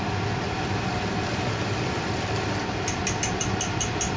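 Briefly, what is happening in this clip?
Wire whisk beating mascarpone into an egg-yolk custard in a stainless steel bowl.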